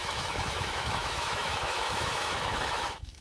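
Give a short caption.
Marinated quail deep-frying in hot oil in an iron kadai.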